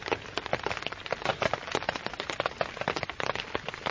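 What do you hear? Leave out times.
Steady rain falling on a tarp shelter, with many close, irregular drop hits.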